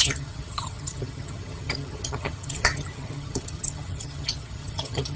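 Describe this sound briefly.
Close-miked chewing of chewy yakgwa, a Korean honey cookie: many irregular small clicks and smacks of the mouth working the dough, over a steady low hum.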